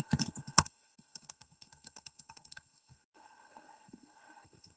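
Typing on a computer keyboard: a quick run of louder key clicks in the first second, then fainter rapid key taps for about two seconds more.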